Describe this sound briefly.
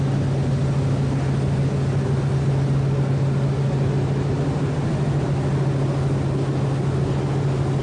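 Steady drone of running industrial plant machinery: a constant low hum under a broad rushing noise, unchanging throughout.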